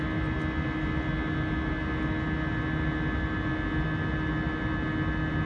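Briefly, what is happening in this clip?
Steady cabin drone of an Airbus A320 in its climb after takeoff: IAE V2500 turbofan engine noise and airflow, with several steady humming tones.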